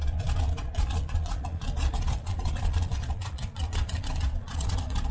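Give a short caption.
Hot rod's V8 engine idling loudly through short open headers, a steady low rumble.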